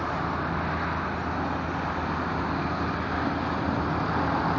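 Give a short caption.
Steady running of a hydroseeding rig's engine and pump with the hiss of slurry spraying from the hose nozzle, over road traffic.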